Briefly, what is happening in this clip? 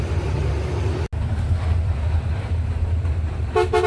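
Truck running on the road with a steady low engine and road rumble.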